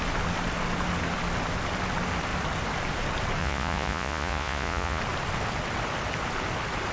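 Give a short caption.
Busy city street ambience: a steady, dense hiss.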